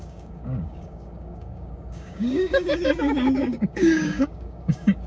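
A person laughing about two and a half seconds in, a second of pulsing chuckle followed by a shorter burst, over a low steady hum.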